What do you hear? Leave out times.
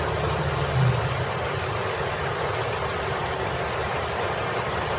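Water spilling steadily over a boulder into a rock pool, a constant splashing hiss, mixed with road traffic.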